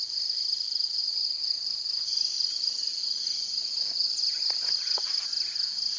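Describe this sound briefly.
A dense insect chorus gives a steady, high-pitched trill with a fast, even pulse.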